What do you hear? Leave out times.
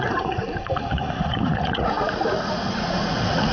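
Scuba diver breathing through a regulator underwater: a hissing inhale.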